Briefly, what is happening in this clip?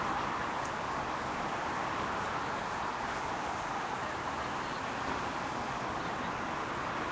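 Street traffic: motor vehicles passing.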